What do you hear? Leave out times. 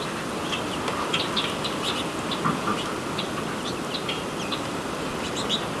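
Small feeder birds, mostly American goldfinches, chirping and twittering in short scattered bursts over a steady background hiss.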